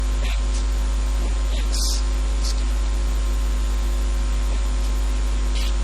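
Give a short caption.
Low, steady electrical mains hum with a few faint, scattered clicks.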